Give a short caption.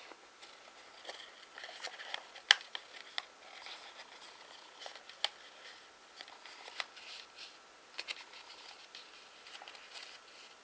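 A square sheet of origami paper being folded and creased by hand: faint rustling broken by many short, crisp crackles and clicks at irregular moments.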